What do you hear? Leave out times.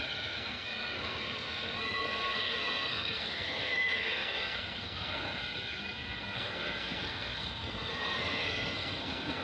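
Double-stack intermodal freight train's container cars rolling past: steady rumble and clatter of wheels on the rails, with several high ringing tones held over it.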